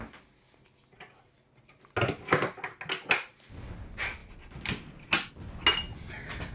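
Wooden ammunition crates being handled: a run of sharp clanks and knocks from their metal handles against the boxes, starting about two seconds in, with a low rumble underneath from about three and a half seconds in.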